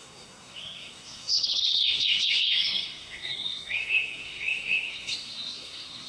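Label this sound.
bird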